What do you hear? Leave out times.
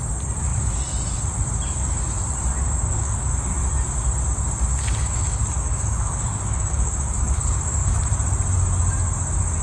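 A steady, high-pitched chorus of insects sings without a break, with a low rumble underneath.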